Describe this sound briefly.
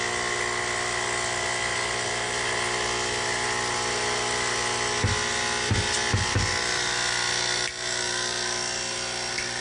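A small electric appliance motor running at a steady speed.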